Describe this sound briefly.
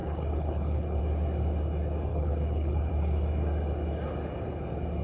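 Steady low hum under an even rushing noise, with no distinct events: the room tone of a large empty gymnasium.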